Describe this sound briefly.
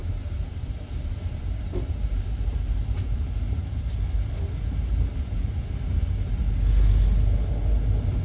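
Low rumble of a passenger train's wheels and running gear, heard from inside the carriage, growing steadily louder as the train pulls away from the station and gathers speed, with a few faint clicks along the way.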